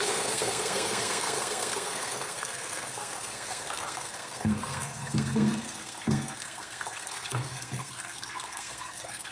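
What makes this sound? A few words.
pouring liquid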